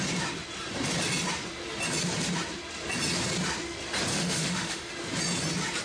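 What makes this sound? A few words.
freight train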